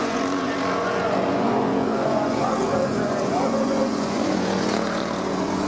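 Several Thunder Car stock cars racing on a paved oval, their engines running hard together in a steady, continuous drone of overlapping pitches that rise and fall as the cars pass.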